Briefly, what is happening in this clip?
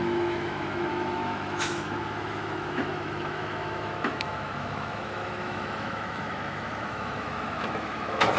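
Komatsu PC130 hydraulic excavator's diesel engine running under load, its hydraulic whine rising and falling as the boom and bucket dig, swing and dump. Scattered sharp clanks of the bucket and rocks.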